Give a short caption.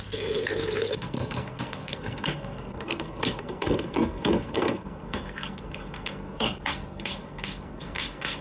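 Skincare ASMR sounds.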